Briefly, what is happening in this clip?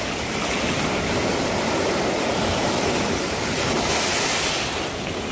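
Small sea waves washing up onto a sandy beach and draining back, a steady surf wash that swells and eases as each wave comes in.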